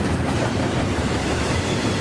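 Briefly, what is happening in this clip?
Double-stacked container well cars of a long intermodal freight train rolling past: steady rolling noise of steel wheels on rail.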